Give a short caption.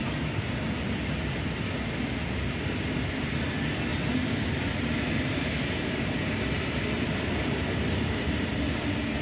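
Long freight train of Eas open goods wagons rolling past at a steady speed, a continuous rumble of wheels on rail.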